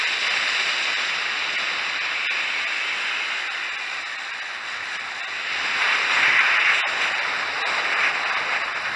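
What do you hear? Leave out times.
Wind rushing past a ship's open deck with the hiss of a rough, whitecapped sea, a steady rush that swells and eases in gusts several times.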